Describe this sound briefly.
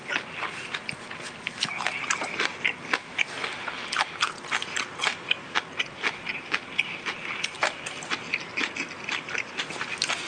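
Close-miked chewing of grilled marinated pork ribs: a steady run of small wet mouth clicks.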